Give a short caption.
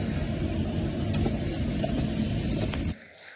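Low, steady road noise from a car, carried on the soundtrack of a phone video of a rainy road.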